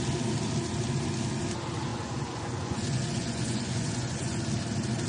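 Diced bacon sizzling in a nonstick frying pan with an even hiss as a silicone spatula stirs it, over a steady low hum.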